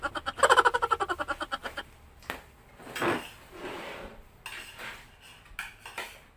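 Spoons and forks clinking against plates, bowls and a pot during a meal, after two bursts of rapid rattling squeaks at the start.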